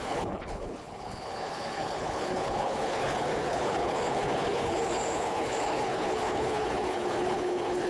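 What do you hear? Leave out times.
A JR Yamanote Line electric train pulling into the platform, its wheels and motors running loudly.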